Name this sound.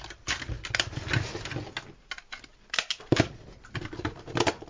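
handling noise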